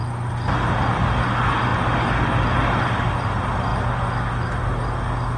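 Steady low hum of vehicle noise. A louder rush of traffic sound starts abruptly about half a second in and fades toward the end.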